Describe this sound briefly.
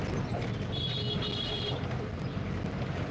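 Steady ride rumble of a moving bus, heard from inside the passenger cabin.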